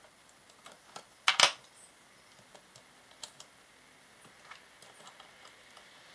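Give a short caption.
Steel adjustable wrenches clicking and tapping against an AN hose-end fitting as it is wound together onto braided hose.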